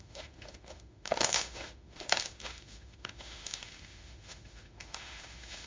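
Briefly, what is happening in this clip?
Hands squishing and pressing a clear slime with glitter: wet sticky squelches and sharp air-bubble pops.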